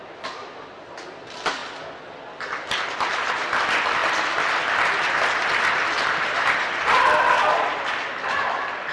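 A few sharp racket strokes on a shuttlecock during a badminton rally, then an arena crowd breaks into applause and cheering as the point ends, loudest about six and a half seconds in and easing off near the end.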